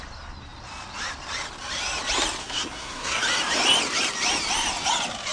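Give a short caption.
Traxxas Maxx Slash RC short course truck running on 6S over dirt: the whine of its brushless electric motor rises and falls as the throttle is worked, over tyre and drivetrain noise.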